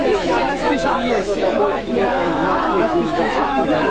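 Several people talking at once, their voices overlapping into steady chatter.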